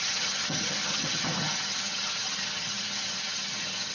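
Chopped tomato, onion and pepper sizzling in a very hot pot of frying oil, a steady loud hiss, with a low hum beneath and a brief knock about a second in.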